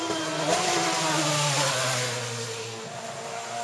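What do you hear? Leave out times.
Stunt motorcycle engine revving, its pitch rising and falling.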